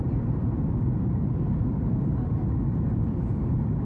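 Cabin noise inside a Boeing 737 MAX 8 on approach: a steady, low rumble of rushing air and its CFM LEAP-1B engines, holding even throughout.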